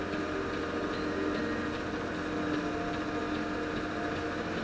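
Snow groomer's diesel engine running steadily as the machine drives along a piste, heard from inside the cab: an even drone with a steady hum.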